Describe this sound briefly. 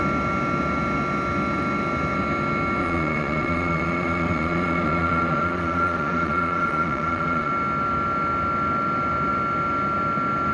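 Helicopter cabin noise in flight.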